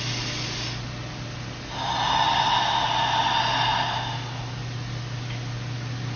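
One slow, audible breath about one and a half seconds in, lasting a couple of seconds, taken while holding a standing chest-opener stretch, over a faint steady low hum.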